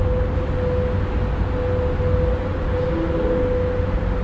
erkrath, kreuzstrasse, st. johannes, mittagsglocken - erkrath, st. johannes kirche, turmheulen
windspiel und verkehrsdröhnen im glockenturm, mittags
soundmap nrw: social ambiences/ listen to the people - in & outdoor nearfield recording